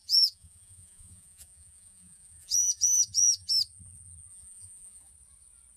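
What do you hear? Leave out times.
Ciblek (bar-winged prinia) calling.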